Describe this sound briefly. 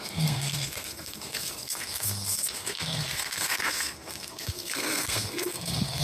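Folded white paper bag crinkling and rustling as it is pulled open by hand, its blue tape seal tearing loose, with a run of irregular crackles.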